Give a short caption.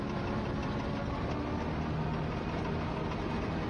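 John Deere tractor's diesel engine running steadily while pulling a loaded trailer of oil palm fruit bunches, heard from on the tractor. Its note rises and falls slightly as it works along the rough track.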